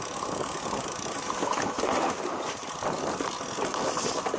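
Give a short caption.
Mountain bike riding over a rough, rocky grass trail: tyres crunching and the bike rattling and clicking over bumps, with wind buffeting the microphone.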